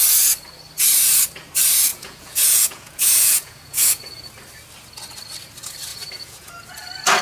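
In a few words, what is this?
spray can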